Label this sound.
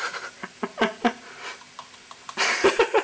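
laughter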